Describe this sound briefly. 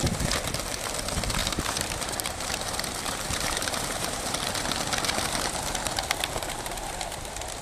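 Flock of racing pigeons released from crates, their wings clattering and flapping in a dense rush as they take off together.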